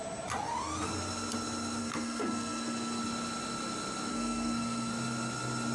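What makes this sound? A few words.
wood lathe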